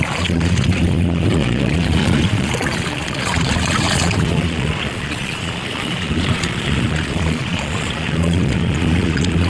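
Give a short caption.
Muddy floodwater sloshing and swishing around legs as people wade through it, with wind buffeting the microphone. The sloshing swells louder in stretches, with a few light knocks.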